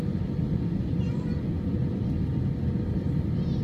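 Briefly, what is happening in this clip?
Cabin noise of an Airbus A319-111 on final approach, heard from a seat over the wing: a steady rush of engine and airflow noise with a constant hum running through it.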